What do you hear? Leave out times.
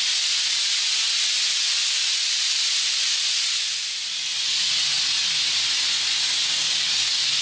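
Pressure-washer lance spraying foam and water onto a truck cab.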